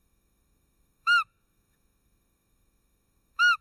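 Two identical short whistled calls, each rising then falling in pitch, about two and a half seconds apart, loud against an otherwise near-silent background.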